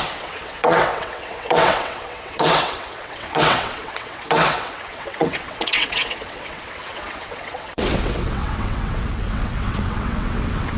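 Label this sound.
wood chopping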